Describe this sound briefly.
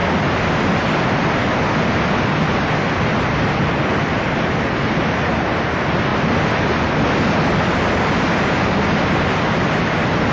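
Steady wind rush over the microphone of a motorcycle riding at road speed, with a faint engine hum beneath it.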